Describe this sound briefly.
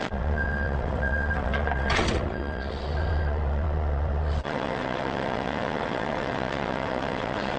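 Kenworth T800's Caterpillar C-15 diesel idling with a steady low hum.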